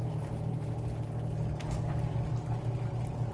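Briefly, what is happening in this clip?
Yamaha WaveRunner's engine idling steadily as the personal watercraft backs slowly away from the dock, with water splashing and churning around the hull.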